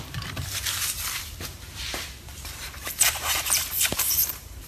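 Scratchy rustling and squeaking of a foam packing tray as diecast model parts are worked out of it, with a few light clicks.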